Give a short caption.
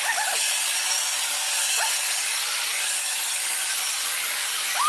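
Handheld hair dryer blowing steadily while heat-shrinking a plastic wrap bag over a gift basket.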